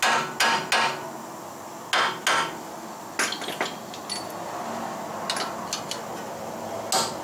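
A hammer striking metal on a car's front axle and suspension. The blows come in short runs of two or three, with pauses between them and a few light taps around the middle.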